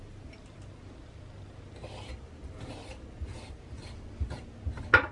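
Kitchen knife slicing raw chicken thigh into strips on a wooden cutting board: a run of short scraping strokes of the blade against the board from about one and a half seconds in, ending in one sharper knock near the end.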